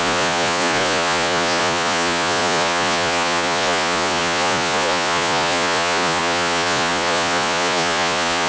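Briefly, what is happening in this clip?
A stream running steadily, a soft, even rush of water with no change throughout.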